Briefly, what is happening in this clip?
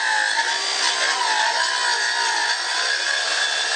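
Power saw cutting wood, its motor pitch wavering under load.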